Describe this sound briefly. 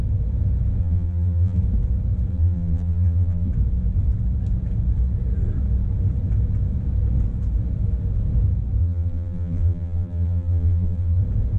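Cabin noise inside an Embraer E175 regional jet: a steady low rumble with a constant hum from its GE CF34 turbofan engines, and a few faint rattles.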